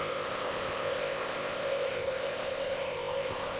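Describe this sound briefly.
Husqvarna Power Axe 350i battery chainsaw running on turbo mode and cutting through a log.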